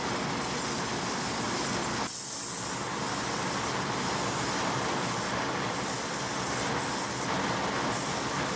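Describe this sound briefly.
Steady hiss of compressed air from an airbrush spraying paint, over a steady mechanical drone.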